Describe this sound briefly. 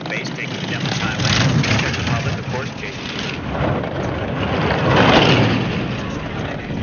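A four-man bobsleigh running down an ice track.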